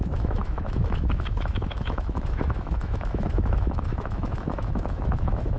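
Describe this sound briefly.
Hooves of a paso horse beating rapidly and evenly on asphalt in its paso gait, over a steady low rumble.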